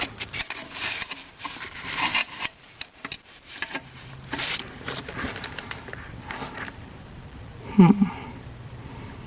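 Scattered scraping and clicking of a pry tool working against parts inside a 4L80E transmission case, prying at the reverse band. A brief squeak about seven and a half seconds in is the loudest sound.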